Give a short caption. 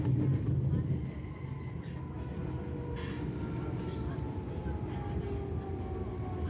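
Hong Kong MTR M-Train electric multiple unit running, heard from on board: a steady rumble of wheels and running gear.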